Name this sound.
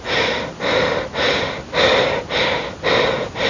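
dog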